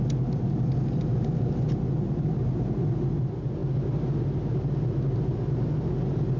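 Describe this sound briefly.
Steady cabin noise of an Airbus A330-300 at cruise: the low drone of its Rolls-Royce Trent 772B engines and the rush of air past the fuselage, heard from inside the economy cabin.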